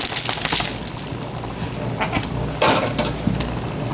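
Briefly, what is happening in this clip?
A small dog and a cat scuffling on carpet.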